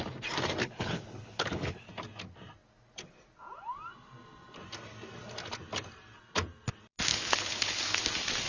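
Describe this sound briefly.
A run of mechanical clicks and clunks.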